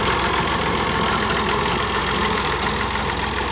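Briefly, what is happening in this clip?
Small diesel tractor engine running steadily while the tractor drags a rear levelling blade over loose soil to level a field.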